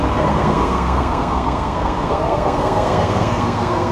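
Steady city road traffic with a loud low rumble, heard from an electric scooter moving along a bike lane.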